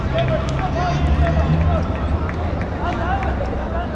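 Shouts and calls of football players and spectators around an outdoor pitch, short scattered voices rather than continuous talk, over a steady low rumble.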